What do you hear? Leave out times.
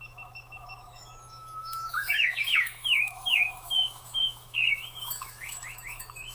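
Wild songbirds singing in repeated quick phrases of high chirping notes.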